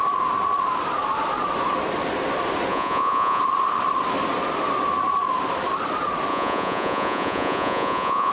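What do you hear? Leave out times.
Tornado vortex exhibit's blower running: a steady rush of air with a wavering whine over it.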